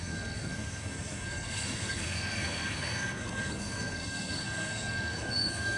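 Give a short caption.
Freight train cars rolling past at a grade crossing with a steady low rumble, and a steady high-pitched wheel squeal held over it.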